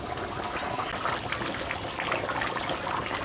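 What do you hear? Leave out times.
Thick chicken curry bubbling and popping as it simmers in an iron karahi, with the meat almost done.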